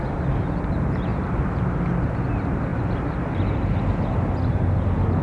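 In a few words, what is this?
ambience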